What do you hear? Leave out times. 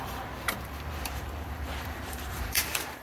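Scattered light clicks and taps as a cat-wand toy on a string is jiggled against the slats of a wooden deck chair.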